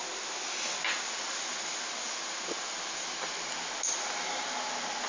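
Steady hiss with a few sharp clicks of small metal parts being handled, the loudest about three and a half seconds in, as a third-hand soldering stand with magnifier and its loose magnifying lens are fiddled with.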